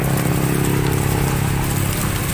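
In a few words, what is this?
RC car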